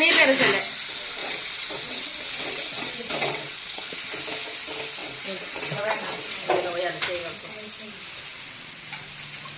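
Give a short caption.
Curry ingredients sizzling in hot oil in an aluminium pot, with a steel spoon stirring and scraping and clinking against the pot. The sizzle is a steady hiss, and the spoon makes many short clicks over it.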